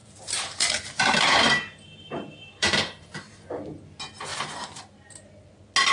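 Plates clinking and clattering against a stainless steel dish rack as they are set into its slots one by one. The sound comes in several separate bursts with brief ringing, the loudest about one and a half seconds in.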